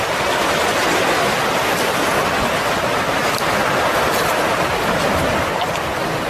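Sea surf washing in over a rocky shore: a steady rushing hiss of water that swells about half a second in, with a sharp click about three and a half seconds in.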